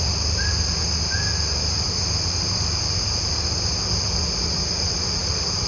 Insect calls, Birds call
Zoom H2n MS+XY